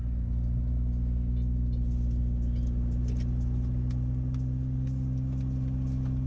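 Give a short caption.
BMW X4 M40i's turbocharged inline-six running steadily with the car standing still, heard from inside the cabin.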